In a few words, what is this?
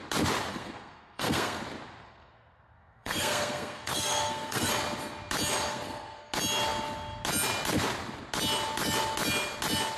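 pistol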